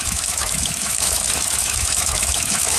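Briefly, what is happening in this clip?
Steady trickling of running water, with a low rumble underneath.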